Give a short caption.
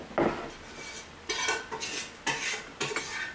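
Steel wheels of a passing grain train's covered hopper cars on the rails: clusters of sharp metallic clicks and clanks that ring on briefly.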